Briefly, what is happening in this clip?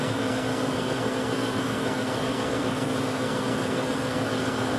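80% standard-efficiency gas furnace running in heating mode with its front panel off: the combustion inducer motor, lit burners and indoor blower fan all running together. It makes a constant, unchanging hum over even noise.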